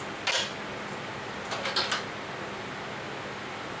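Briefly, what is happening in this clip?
Benchtop milling machine's spindle motor spinning up with a steady whine.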